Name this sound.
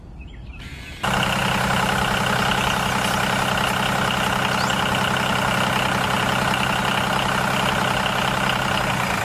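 tractor engine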